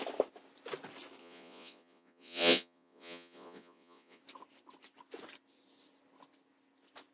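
A plastic bag and newspaper cage bedding rustling and crinkling while a guinea pig cage is cleaned out. There is one loud crinkle about two and a half seconds in, then scattered light clicks and scuffs.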